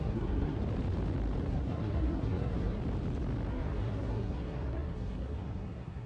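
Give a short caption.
A KTM adventure motorcycle's engine running under way, with the rush of wind on the bike-mounted microphone.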